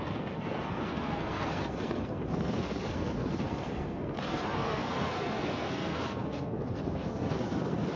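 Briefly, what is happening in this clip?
Wind rushing over a helmet-mounted camera's microphone during a downhill ski run, mixed with the hiss and scrape of skis carving over packed snow. The noise is steady and rises and falls from turn to turn.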